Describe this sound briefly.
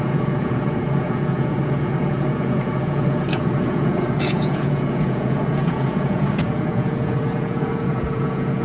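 Air fryer running with a steady fan hum. Light clicks of tableware being handled.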